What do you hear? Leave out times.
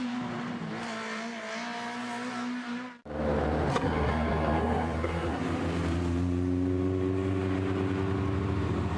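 Škoda Octavia Kit Car race car's engine at full throttle, its pitch climbing and falling through the gears.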